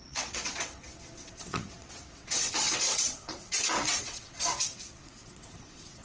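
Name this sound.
spoon and pot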